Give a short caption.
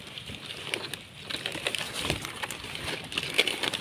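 Stiff pineapple-plant leaves rustling and scraping as a hand pushes in and grips the fruit's stalk, with scattered sharp clicks and crackles throughout.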